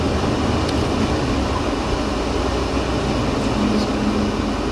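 Steady low rumble of traffic and wind in a snowstorm, with a vehicle driving on the snowy road.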